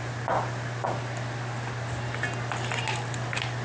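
Hands rubbing garlic paste into raw fish fillets in a stainless steel bowl: soft wet handling sounds with a light tap about half a second in, another at about a second, and a few faint clicks near the end, over a steady low hum.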